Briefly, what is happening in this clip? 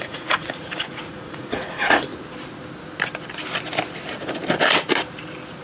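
A small cardboard box being opened by hand: paper and card rustling and scraping as the seal and flaps are worked open, with a few sharp snaps of card spread through.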